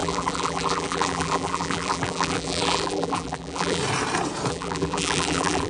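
Chocolate sugar-butter-milk mixture boiling in a heavy-bottomed saucepan, bubbling and crackling with many small pops while a wooden spoon stirs it steadily, scraping round the pan.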